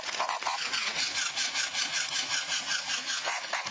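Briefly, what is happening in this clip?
Battery-powered walking plush toy pig running: its motor and gears make a fast steady rattle while it oinks over and over, quite loud.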